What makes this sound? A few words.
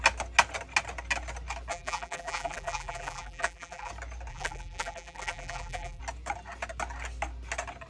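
whisk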